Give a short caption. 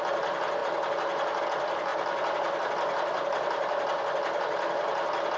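Vertical milling machine running steadily, an end mill taking a light skim cut across a part under power feed, with a constant tone over a fine rapid chatter of the cutter.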